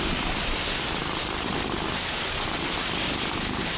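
A domestic cat purring close up, faint and steady.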